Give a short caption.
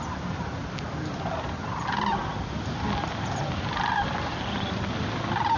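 A flock of sandhill cranes calling.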